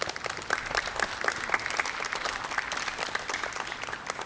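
A small group of people clapping, many separate claps a second. It starts suddenly and thins out near the end.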